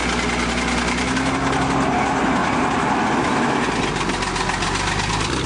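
Old crawler bulldozer's engine running steadily and loudly near the top of a steep climb, its note rising slightly early on; the sound changes abruptly near the end.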